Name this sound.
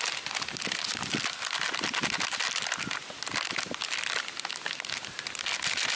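plastic bag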